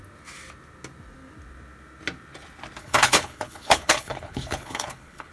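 A metal coloured-pencil tin being shut and handled: a loud clatter of tin on tin about three seconds in, another knock a second later, then a few lighter clicks.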